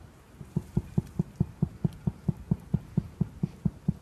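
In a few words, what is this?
seal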